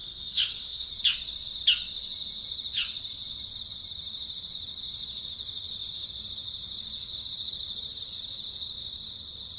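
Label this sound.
insects and birds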